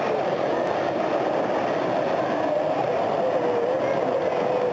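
65-year-old Gilbert American Flyer S gauge Santa Fe diesel passenger train running on the layout track: a steady running rumble with a faintly wavering whine.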